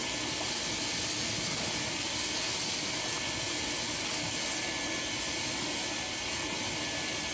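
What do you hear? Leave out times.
Soot vacuum running steadily, its hose sucking soot and debris out of the base of a chimney, with a thin high whine over the rushing noise.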